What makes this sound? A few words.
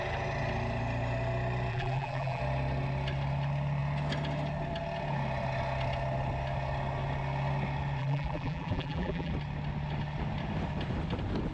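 diesel truck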